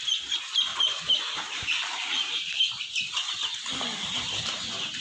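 Young Australorp chicks peeping: rapid, short, high chirps, several a second, loudest about a second in.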